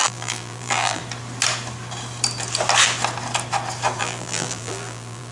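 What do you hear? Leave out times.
Electric heat gun blowing steadily, shrinking solderless heat-shrink butt connectors on the wiring.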